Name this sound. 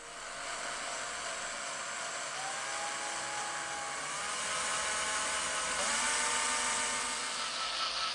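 motor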